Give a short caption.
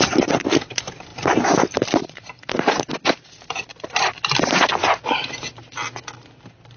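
Hands pushing a wiring harness and plastic connectors into a car's under-dash fuse box while plugging in an ignition switch connector: irregular bunches of rustles, scrapes and sharp plastic clicks, with short quiet gaps between.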